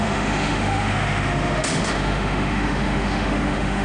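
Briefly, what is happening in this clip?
Boeing 737-800's CFM56 jet engines heard across the airfield during the landing roll.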